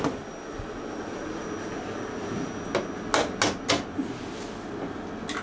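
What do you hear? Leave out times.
Kitchen clatter: several sharp clacks of a small frying pan and utensils being handled.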